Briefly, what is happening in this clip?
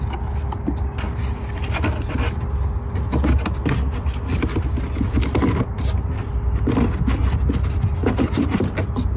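Irregular plastic clicks, knocks and scrapes as a pleated engine air filter is pushed into the plastic airbox of a Cadillac XT5, over a steady low rumble.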